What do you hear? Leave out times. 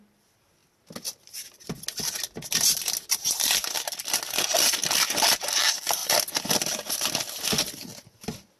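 Upper Deck hockey card pack's foil wrapper being torn open and crumpled by gloved hands.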